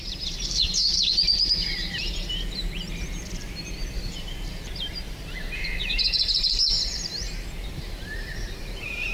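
Birds singing, a mix of chirps and trills, loudest about a second in and again around six to seven seconds, over a faint steady low hum.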